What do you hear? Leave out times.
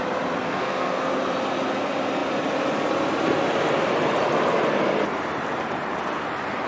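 Highway traffic going past.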